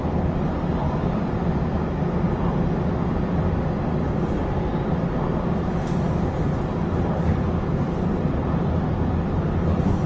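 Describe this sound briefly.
Running noise of a Hanshin 5550 series train heard from inside the cab, a steady rumble of wheels on rail as the train slows from about 60 km/h almost to a stop.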